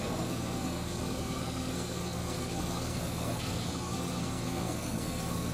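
Bobcat skid steer's diesel engine running steadily at idle, a constant low drone, with a couple of faint brief clicks late on.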